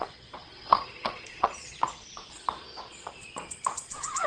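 Horse hooves clopping in a run of single knocks, about two to three a second. A horse then starts to whinny near the end with a wavering call.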